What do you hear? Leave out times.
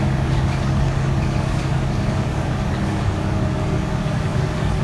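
Scania L94UB bus's 9-litre five-cylinder diesel engine running under way, heard from inside the cabin: a steady drone over road rumble.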